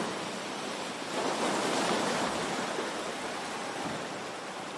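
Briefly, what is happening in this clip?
Water rushing and splashing as the spray thrown up by a heavy test capsule's impact in a water basin rains back down and the churned surface surges, in uneven swells that slowly fade.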